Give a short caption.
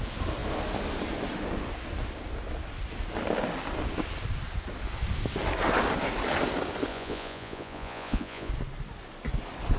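Skis sliding and scraping over snow, with wind rushing across the microphone. The hiss swells louder several times.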